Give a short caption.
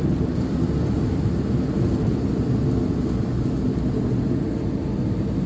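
Steady low rumble of tyre, road and engine noise heard inside a moving car's cabin at highway speed.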